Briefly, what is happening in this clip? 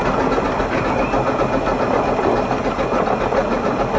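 12¼-inch-gauge steam locomotive Naomi working along the line, its exhaust beats chuffing steadily, heard from the footplate.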